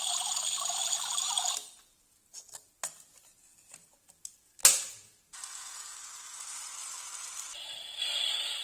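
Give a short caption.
Small battery motors in toy kitchen appliances running in short spells. A toy blender whirs briefly.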